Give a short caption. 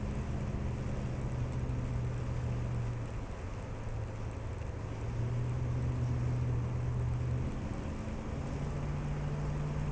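1960 Chrysler Saratoga's V8 running on the road, heard from inside the cabin over tyre and road noise.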